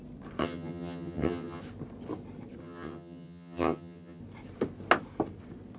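Hands kneading a sticky carp-bait (boilie) paste of eggs, oil and powder in a plastic basin, making short, irregular sounds, about ten over a few seconds, the loudest a little after 5 seconds.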